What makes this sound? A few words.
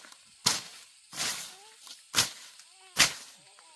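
impacts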